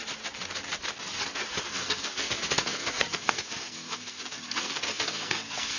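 Clear plastic bag crinkling and rustling in dense, irregular crackles as chicken pieces are shaken inside it to coat them in white powder.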